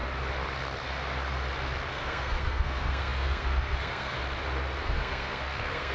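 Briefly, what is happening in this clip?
CASA/IPTN CN-235-100's twin turboprop engines running as it taxies: a steady propeller drone of several pitched tones over turbine hiss.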